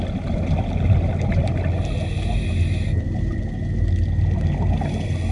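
Scuba diver breathing underwater through a regulator: a low, steady rumble of water and bubbles, with two hissing breaths, about one and a half and four and a half seconds in.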